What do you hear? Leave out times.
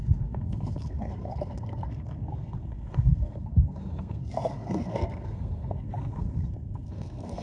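Paddle strokes from a stand-up paddleboard.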